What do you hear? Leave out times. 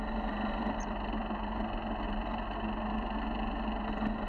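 A 50cc four-stroke motorized bicycle engine running at a steady speed under way, a constant drone.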